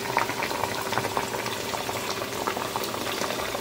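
Pig feet in a pan of water at a rolling boil: faint, steady bubbling with scattered small pops.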